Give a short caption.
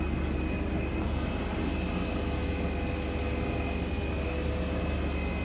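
Concrete line pump and truck mixer running together: a loud, steady machinery drone with a constant high whine over it.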